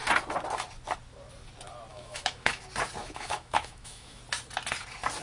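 Pages of a picture book being turned by hand: paper rustling and sliding, with a run of small crackles and taps.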